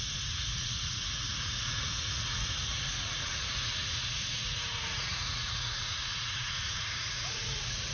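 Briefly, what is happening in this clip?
Steam locomotive venting steam: a loud, steady hiss that starts abruptly and holds, over a low rumble.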